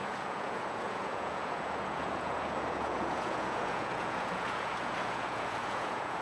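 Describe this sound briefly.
Steady outdoor wash of wind and water noise, with no distinct events.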